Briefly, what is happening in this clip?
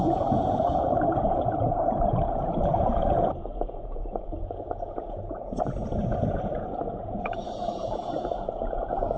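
Muffled underwater sound of scuba diving: the rushing and gurgling of divers' regulator breathing and exhaled bubbles.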